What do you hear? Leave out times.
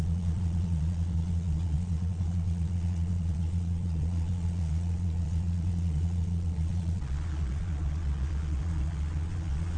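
A boat's engine running under way.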